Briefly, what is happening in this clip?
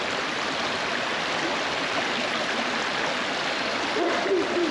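Creek water running steadily over stones, with a distant dog barking now and then.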